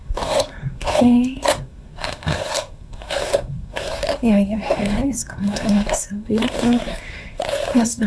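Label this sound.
hairbrush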